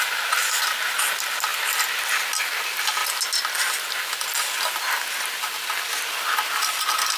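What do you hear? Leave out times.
Fingers pressing and smoothing epoxy fuel-tank repair putty over a small rust hole on a steel Yamaha XJ900S petrol tank: a run of small clicks, crackles and scrapes of skin and putty on the metal.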